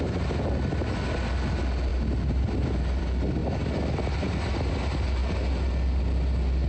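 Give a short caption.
Mobile crane's diesel engine running steadily, a continuous low drone, as the crane works to lower a wooden catboat on slings.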